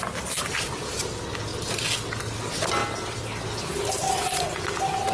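Bottle gourd being sliced by hand on a boti blade, giving scattered sharp clicks and taps, with the sharpest knock right at the start.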